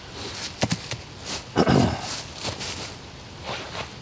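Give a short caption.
Footsteps through dry fallen leaves, an irregular run of rustling steps that grows fainter as the walker moves away.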